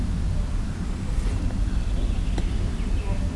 ambience in the yard captured by recorder on the table. serene atmosphere of sunny summer afternoon. birds chirping on the trees around and in the distant forest. neighbor drilling with his tools. insects buzzing. rustle of a newspaper on the table. picking up a cup and fruits from the table. plane roar exactely every three minutes appart. clang of the chair body when adjusting. (roland r-07)